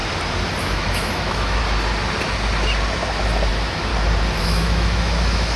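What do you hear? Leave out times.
Diesel-electric locomotives running as they move slowly through a rail yard.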